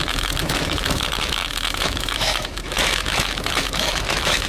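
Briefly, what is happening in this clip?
Crackling, rustling handling noise from a camera carried on a bicycle being ridden uphill.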